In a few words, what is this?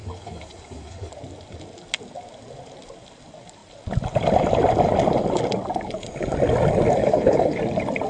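scuba bubbles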